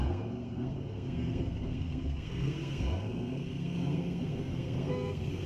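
2010 Mustang GT's V8, fitted with an Airaid cold air intake, idling and revved up in two quick blips, about half a second and about two and a half seconds in, before a launch.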